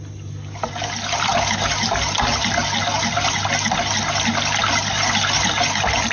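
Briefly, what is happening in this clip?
Tomato soup being stirred with a silicone spatula in a glass pot.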